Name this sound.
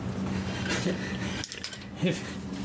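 hand tools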